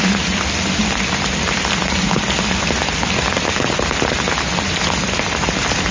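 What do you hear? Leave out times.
Steady rain: an even hiss with many single drops striking sharply on top.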